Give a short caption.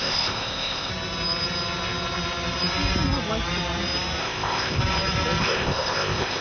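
Quadcopter drone's motors and propellers whining while it hovers and flies overhead, the pitch drifting up and down as the motors adjust thrust to hold it steady. A few thumps stand out.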